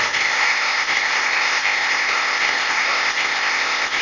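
Analogue TV static: a steady hiss of white noise that goes with a screen of snow.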